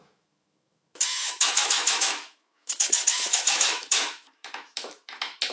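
Drill-driver driving the caster wheel's mounting bolts into the plywood base, two runs of about a second each, followed by a few short clicks.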